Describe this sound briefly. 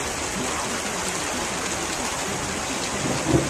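Steady rain falling, with low rolls of thunder.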